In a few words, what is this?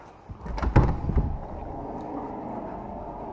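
door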